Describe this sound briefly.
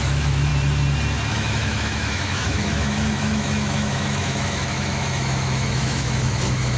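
Mack CH dump truck's diesel engine pulling a heavy load, heard inside the cab over road noise.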